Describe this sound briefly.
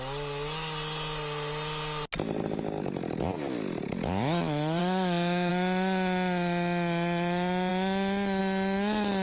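Stihl two-stroke chainsaw bucking oak logs: held at full throttle through long cuts.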